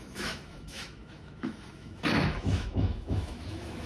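A short scraping rush about two seconds in, followed by a few quick light knocks.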